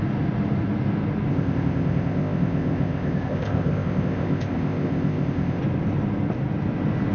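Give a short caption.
Steady cabin noise inside an Airbus A350 descending on approach. The Rolls-Royce Trent XWB engine hums and air rushes past the fuselage. A few faint steady whines sit above the hum, one slowly wavering in pitch, and there are occasional faint clicks.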